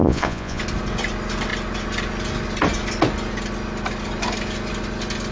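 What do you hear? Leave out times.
Handheld power tool running against wooden hull planking.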